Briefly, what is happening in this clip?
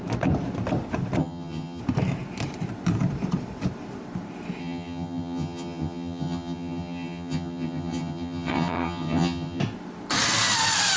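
A rubber drain hose being worked onto the plastic outlet of a dishwasher drain pump by hand: scattered knocks and rubbing.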